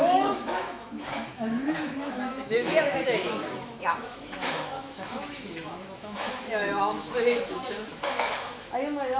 Gent, België - In the pastry shop
Aux Merveilleux de Fred (name in french), Mageleinstraat. An establishment where pastries and coffee are sold : it’s delicious and friendly. Terrible and adorable grandmothers !
Gent, Belgium